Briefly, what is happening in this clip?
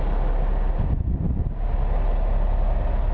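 Caterpillar D8T crawler dozer's diesel engine idling steadily.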